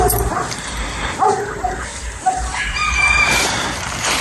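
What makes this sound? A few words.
dog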